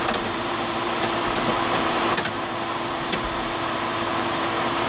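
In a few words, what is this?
ratchet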